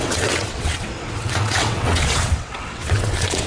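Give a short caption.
Hands kneading and squeezing a large mass of thick slime, giving irregular sticky squishes and small crackling pops.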